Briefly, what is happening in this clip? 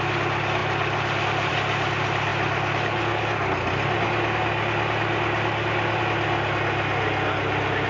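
Tractor front-end loader's engine running steadily, its speed shifting up and down several times as it works the loader arms to lift a bucket of coal over a steam locomotive's tender.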